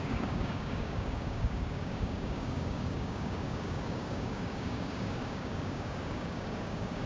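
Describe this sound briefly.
Ocean surf breaking and washing onto a beach.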